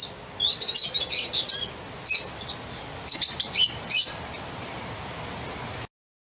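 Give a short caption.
Lovebirds giving short, sharp chirps.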